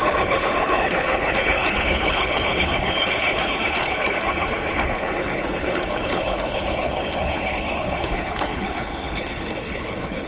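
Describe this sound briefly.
Garden-scale model freight train rolling along outdoor track, its wheels clicking irregularly over the rail joints. The running noise fades steadily as the train moves away.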